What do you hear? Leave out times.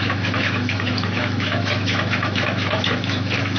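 Wire whisk beating a thin yogurt, egg and milk mixture in a plastic bowl.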